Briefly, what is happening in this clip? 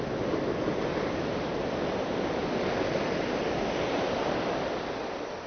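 Ocean surf breaking on a sandy beach and washing up the shore.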